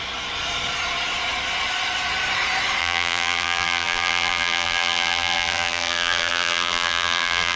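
Electric air blower running steadily, blowing dust out of a laptop's cooling fan and heatsink fins. A hiss of air sits under a steady motor whine, which rises slightly in pitch at first and grows gradually louder.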